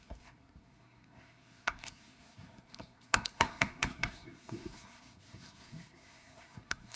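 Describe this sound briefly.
Handling noise close to the microphone.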